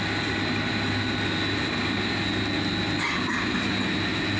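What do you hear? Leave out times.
KJG sewage-sludge dryer running with a steady machine drone and a constant high whine over a low hum.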